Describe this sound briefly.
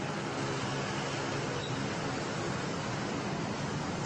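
Steady city traffic noise heard from a moving motorcycle: a low engine hum under a constant rush of road noise, with no distinct events.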